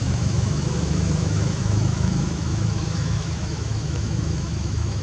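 Steady outdoor background noise: a low rumble with a continuous high-pitched hiss above it, and no distinct events.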